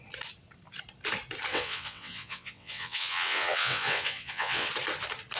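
Plastic battery blister packaging being handled and torn open: scattered small clicks and crinkles, with a longer rustling tear about halfway through.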